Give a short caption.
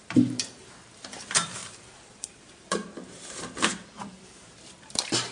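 Garlic cloves being peeled by hand and dropped into a plastic blender cup: scattered small clicks, taps and rustles.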